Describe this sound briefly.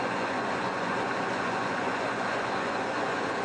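Heavy machinery running steadily: a constant engine-like drone under a broad hiss, with no change in speed.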